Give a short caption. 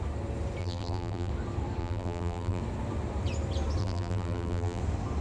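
Diesel-electric locomotive approaching slowly.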